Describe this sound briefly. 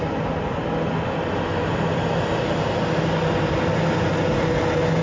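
Diesel locomotive hauling a train of work wagons past.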